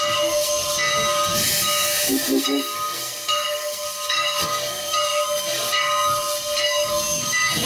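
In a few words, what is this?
steam locomotive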